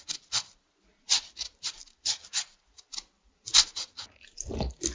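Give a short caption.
A lemon being zested on a stainless rasp grater over a glass bowl.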